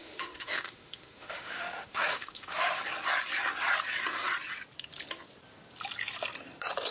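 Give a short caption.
Wooden ladle stirring buttermilk into brinjal curry in a clay pot, the liquid sloshing and splashing in irregular spells.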